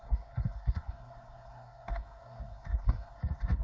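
Computer keyboard typing: irregular key taps with dull low thuds, a few at a time with short pauses, over a faint steady electrical hum.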